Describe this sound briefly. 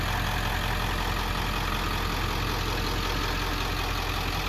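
1995 Ford F-250's 7.3L Power Stroke turbodiesel V8 idling steadily.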